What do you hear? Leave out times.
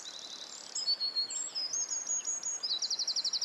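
Songbirds singing and calling.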